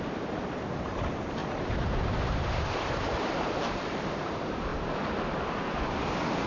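Shallow surf washing in and out over sand at the waterline: a steady rushing hiss of whitewash. Wind buffets the microphone in gusts, strongest about one and a half seconds in.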